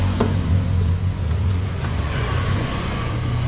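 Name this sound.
vehicle engine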